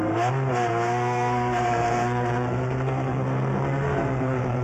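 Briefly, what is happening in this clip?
Polaris 800 snowmobile's two-stroke engine under varying throttle.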